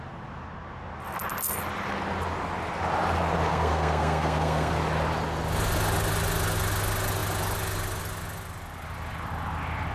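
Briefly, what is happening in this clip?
Road vehicle's engine running, heard from inside the cabin during a ride.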